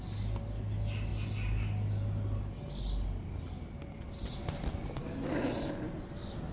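Short high bird chirps repeating about every second, with soft clicks and rubbing of plastic interlocking building blocks being fitted together.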